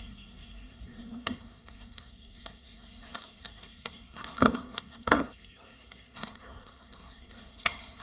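Hard plastic toy excavator parts clicking and knocking together as the arm and turntable are fitted onto the base, with two louder knocks about halfway through.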